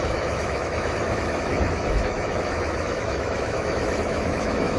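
Fishing boat's engine running steadily, a low rumble with wind and sea noise over it.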